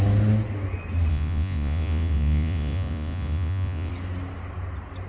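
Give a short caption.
A car passing by.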